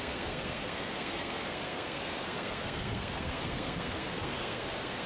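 Steady loud rush of water from a man-made waterfall cascading down concrete steps, cutting off suddenly near the end.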